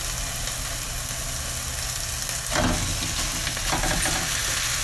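Sliced onions sizzling in oil in a nonstick frying pan over moderate heat as they soften and begin to brown. A few short knocks and scrapes of a spoon in the pan, louder in the second half, as slices of raw pork loin are tipped in with the onions.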